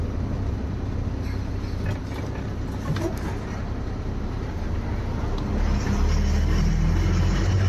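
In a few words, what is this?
bus engine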